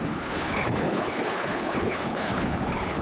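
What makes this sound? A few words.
motorboat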